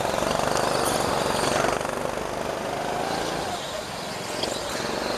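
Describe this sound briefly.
Kart engine heard onboard during a lap.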